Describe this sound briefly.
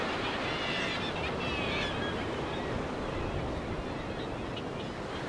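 Black-legged kittiwakes calling at their cliff nesting colony over a steady wash of surf.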